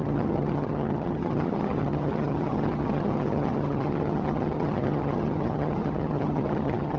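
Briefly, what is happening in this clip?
A car driving at a steady speed on a paved road: even road and wind noise with no change in pitch or level.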